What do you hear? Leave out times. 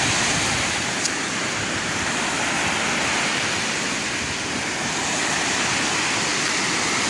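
Ocean surf breaking on a sandy shore.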